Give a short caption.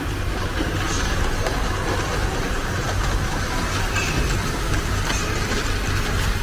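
Model trains running on a large model railway layout, a steady low rumble.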